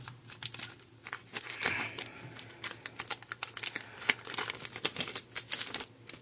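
Plastic wrapper of a trading-card booster pack crinkling and tearing as it is opened and handled: a rapid run of faint crackles that stops shortly before the end.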